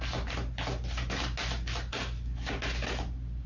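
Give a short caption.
A deck of oracle cards being shuffled hand over hand.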